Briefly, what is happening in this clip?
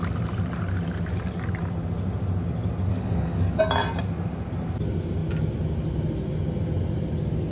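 Water running or being poured in two spells.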